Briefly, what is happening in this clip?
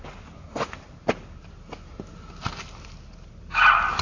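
Footsteps and small knocks on leaf litter and gravel.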